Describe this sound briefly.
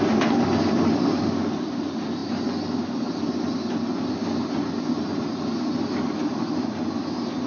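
Soft-serve ice cream machine running with a steady hum.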